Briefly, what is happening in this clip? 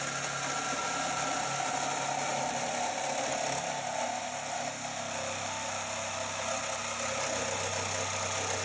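Corded DeWalt reciprocating saw running steadily as it cuts through the car's inner wheel-well sheet metal.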